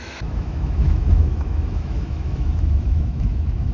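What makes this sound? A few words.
wind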